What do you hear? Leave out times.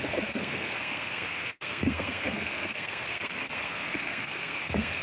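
Steady hiss of background noise with a few faint, short low sounds.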